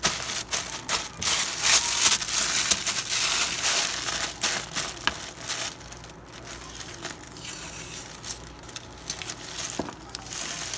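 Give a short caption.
Wrapping paper rustling and crinkling in irregular bursts as a wrapped package is pressed and handled, with washi tape being pulled from its roll and smoothed on.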